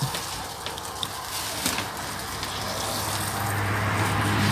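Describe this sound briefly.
Grapes being trodden underfoot in a tub, a wet squelching crackle with a few sharp knocks.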